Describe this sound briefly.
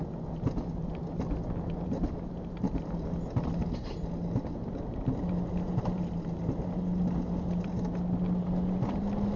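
Alpine coaster sled's wheels running on its tubular steel track: a loud rumble with a humming tone that rises in pitch as the sled gathers speed, with scattered knocks from the rails.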